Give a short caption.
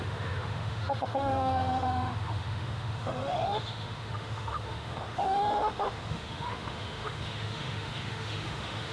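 Backyard chickens calling: three pitched calls.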